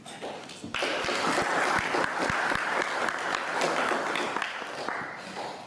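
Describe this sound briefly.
Audience applauding.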